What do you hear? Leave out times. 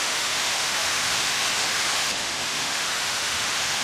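A loud, steady rushing noise like running water or hiss, with faint voices underneath.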